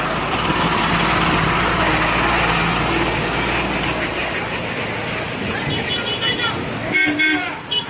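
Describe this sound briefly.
Road traffic on a bridge.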